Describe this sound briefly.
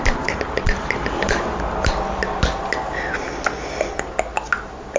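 Close-miked ASMR mouth sounds: a fast, irregular patter of wet tongue clicks and lip pops, the 'coconut rain' trigger.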